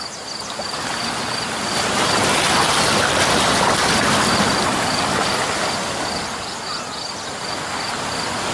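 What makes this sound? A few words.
waves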